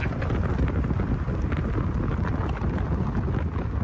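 Heavy wind buffeting on the microphone while riding a moving tractor, with scattered rattles and knocks throughout.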